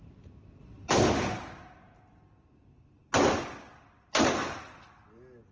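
Three pistol shots from a Canik handgun: one about a second in, then two more a second apart later on. Each sharp crack is followed by a long echoing decay in the indoor range.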